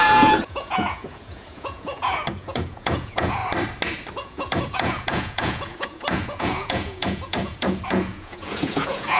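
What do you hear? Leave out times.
Hammer driving nails through wooden planks into a log frame.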